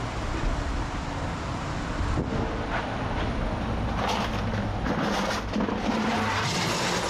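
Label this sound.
scrap metal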